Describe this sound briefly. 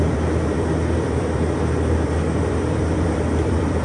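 Steady low hum and hiss of room tone, with no distinct event standing out.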